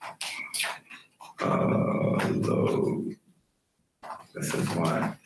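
Indistinct human voice: a drawn-out murmured vocal sound of about two seconds, then a shorter one about four seconds in, with a few faint clicks early on.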